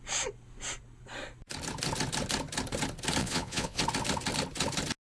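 Typewriter keys clacking rapidly and irregularly. The typing starts suddenly about one and a half seconds in and cuts off sharply shortly before the end.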